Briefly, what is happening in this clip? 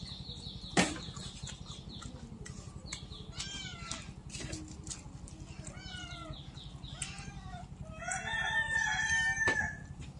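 Animals calling: a string of short pitched calls.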